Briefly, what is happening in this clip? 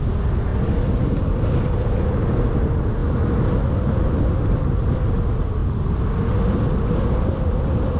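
A car being driven: steady road and wind noise on the microphone, with an engine drone that drifts slightly up and down in pitch.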